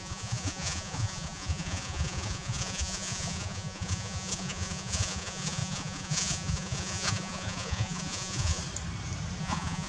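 Outdoor ambience: a steady low wind rumble on the microphone under an even hiss, with a few faint clicks.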